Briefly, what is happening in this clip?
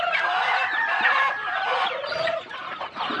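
A flock of chickens clucking and calling over one another without a break.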